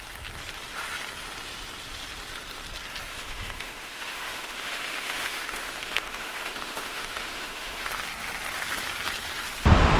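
Steady patter of rain falling, an even hiss with scattered drop ticks. Near the end it gives way abruptly to loud wind buffeting the microphone.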